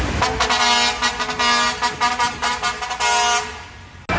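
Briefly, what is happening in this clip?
Low rumble of heavy vehicles and road traffic.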